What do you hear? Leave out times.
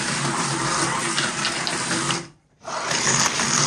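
Small electric motors of Carrera First Peppa Pig slot cars whirring steadily as the cars race round the plastic track.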